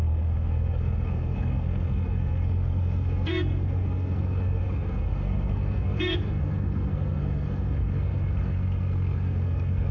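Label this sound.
car engine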